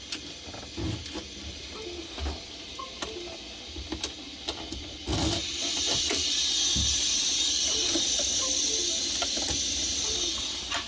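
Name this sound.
turntable motor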